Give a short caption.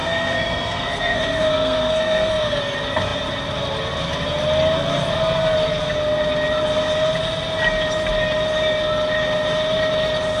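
Deutz-Fahr 7250 tractor running steadily under load while pulling a plough, with an engine drone and a high whine held on one pitch.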